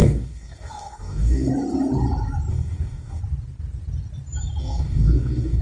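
Low, steady rumble of a car's engine and road noise heard inside the cabin while creeping along in slow traffic. A sharp knock just after the start is the loudest sound, and a brief muffled sound comes about two seconds in.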